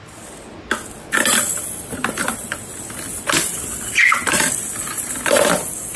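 Small plastic balls clattering down a plastic spiral ball-drop ramp tower toy: a run of sharp clicks and knocks with light rattling between them.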